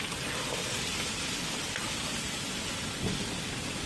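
Diced squash sizzling in hot oil in a wok over a wood fire, a steady hiss, with a single sharp click about two seconds in.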